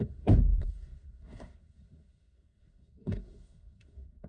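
Car doors opening and shutting as someone climbs into the back seat: two heavy thumps, about half a second in and a little past three seconds, with a few lighter clicks and clunks between.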